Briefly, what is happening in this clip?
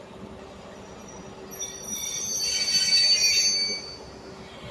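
Class 43 HST diesel power car running with a steady hum and rumble.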